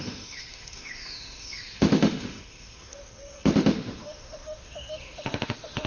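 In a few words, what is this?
gunfire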